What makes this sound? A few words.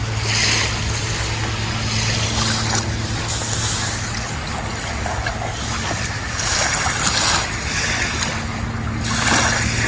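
waves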